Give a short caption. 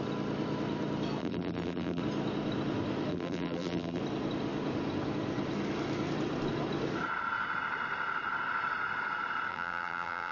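RC Scania V8 truck's sound module playing a steady V8 diesel engine note through its speaker.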